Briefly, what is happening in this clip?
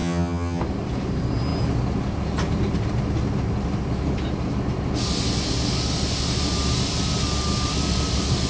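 Caterpillar C13 ACERT diesel of a NABI 40-SFW transit bus, heard from on board, running steadily.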